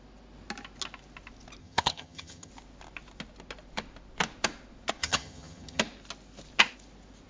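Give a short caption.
Scattered knocks and clatter of a stainless steel airpot and paper cups being handled.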